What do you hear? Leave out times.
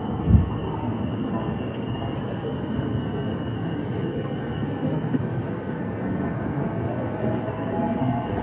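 E233 series electric train running, heard from inside the passenger car: a steady rumble of wheels on rail with a few sharp knocks.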